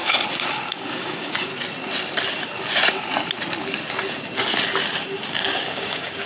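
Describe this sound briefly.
Dry leaf litter rustling and crackling in irregular bursts under macaques moving about and feeding, with a few sharp clicks scattered through.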